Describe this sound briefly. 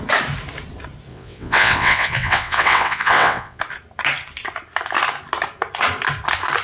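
Printed foil lids being peeled off small plastic chocolate-cream cups.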